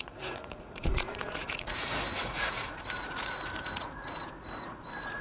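Car cabin sounds: a few sharp clicks and a low thump, then steady cabin noise with a faint high-pitched beep repeating about four times a second.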